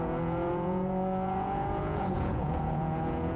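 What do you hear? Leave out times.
2022 Subaru WRX's turbocharged 2.4-litre flat-four, heard from inside the cabin, idling with a quick rev and some clicks and knocks.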